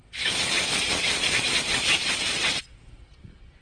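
Compressed air hissing from a blow gun for about two and a half seconds, then cutting off: blowing a spray gun's check valve and screen dry after flushing them with gun cleaner.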